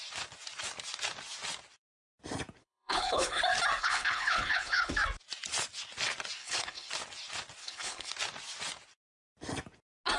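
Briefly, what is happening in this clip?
Paper banknotes being counted with quick crisp flicks, broken by bursts of rapid snickering laughter.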